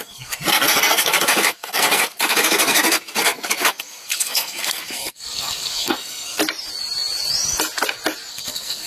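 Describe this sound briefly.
Repeated sharp chopping and knocking blows on wood and bamboo, with a machete cutting bamboo poles.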